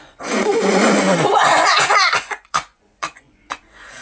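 A person's loud wordless vocal outburst lasting about two seconds, its pitch wavering, followed by three short breathy bursts.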